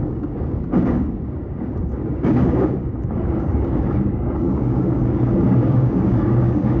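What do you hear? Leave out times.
JR Yokohama Line E233-series electric train running at speed, heard inside the driver's cab: a steady hum of motors and wheels on rail.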